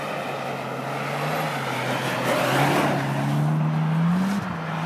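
Mitsubishi Lancer Evolution X's turbocharged four-cylinder engine pulling hard as the car drifts past on an ice track. The engine note rises steadily, and a rush of tyre noise is loudest as the car passes close, about three seconds in. The revs drop suddenly near the end.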